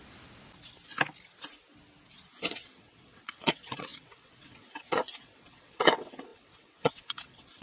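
Plastic spring clamps being squeezed open and snapped onto thin wooden strips: a series of sharp clicks and clacks, about a dozen, irregularly spaced, starting about half a second in.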